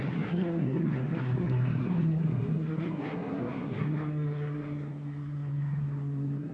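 A steady low engine drone with a hiss over it, like a propeller aircraft, fading over the last few seconds.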